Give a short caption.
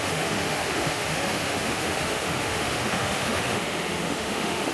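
Steady rush of running water, a noisy hiss without any tone.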